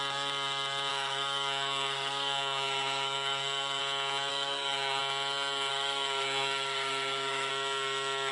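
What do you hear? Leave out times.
CNC needle foam cutter running as it cuts foam board: a steady, pitched mechanical buzz from the needle drive and machine. Its pitch shifts a few times as the cut goes on.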